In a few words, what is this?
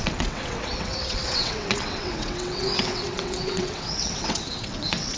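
tricycle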